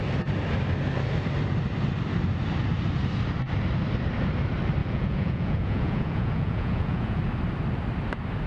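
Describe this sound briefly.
Boeing 737 airliner's jet engines running as it rolls along the runway: a steady rumble whose high hiss slowly dwindles.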